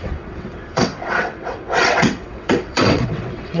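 Fingerboard clacking on a countertop: a few sharp clacks about a second in and near three seconds, with scraping between them.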